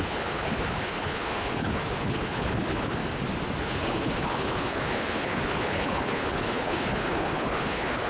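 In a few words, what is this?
ocean surf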